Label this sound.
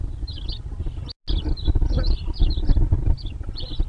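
owl chicks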